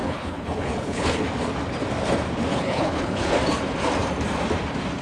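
Freight train wagons rolling past, a steady rumble and clatter of wheels on the rails.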